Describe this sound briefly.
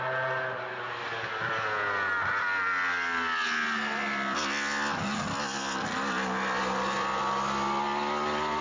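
Wolf Thunder GB08 sport prototype's racing engine at high revs, its pitch sweeping down and back up several times as it slows for bends and accelerates out of them.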